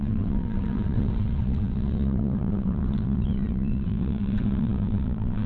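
Boat engine running steadily at an even pitch, under a constant rush of noise.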